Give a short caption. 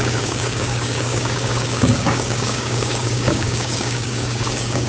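Samosas deep-frying in hot oil in a pan.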